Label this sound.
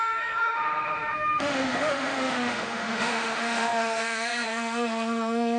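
race car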